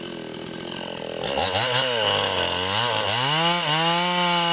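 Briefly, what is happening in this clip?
Hyundai 45cc two-stroke chainsaw.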